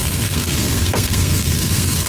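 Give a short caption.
Food sizzling as it is stir-fried in a hot pan.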